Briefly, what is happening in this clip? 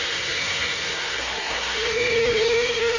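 Cordless handheld vacuum cleaner (Tusa) running steadily, with a strong steady high hum over a rushing airflow, as its nozzle is worked over a dusty mosquito-net window screen.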